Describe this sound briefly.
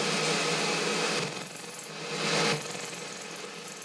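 Boxford lathe switched on and running steadily, its tool taking a facing cut on the spinning work: a machine hum with cutting hiss.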